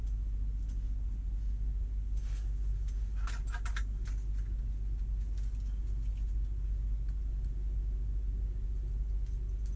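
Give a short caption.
A steady low rumble throughout.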